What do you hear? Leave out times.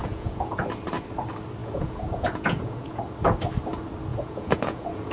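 Irregular knocks and clicks of a freshly caught mackerel and its multi-hook line being handled in a small boat.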